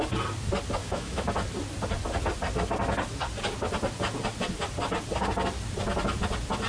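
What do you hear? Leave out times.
Carpenter's pencil scratching over a primed filler patch on a masonite door in quick, short strokes, drawing in fake wood-grain lines.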